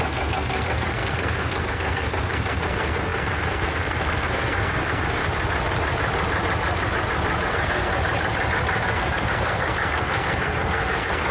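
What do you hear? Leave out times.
Several vintage tractors driving slowly past one after another, their engines running steadily at low revs.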